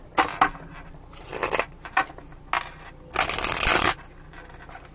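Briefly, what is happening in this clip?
A deck of tarot cards being shuffled by hand: papery riffling bursts.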